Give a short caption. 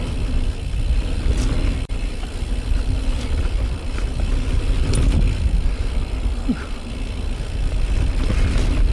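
Riding noise from a 2018 Norco Range mountain bike descending a dirt singletrack: tyres rolling over dirt and the bike rattling over bumps, with a few sharp knocks. A heavy, constant low wind rumble on the microphone runs underneath.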